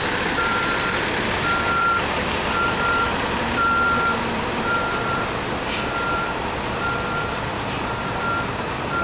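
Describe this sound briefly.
A vehicle reversing alarm beeping at an even, unbroken pace, over the running of city buses. A few short, sharp noises from the buses stand out now and then.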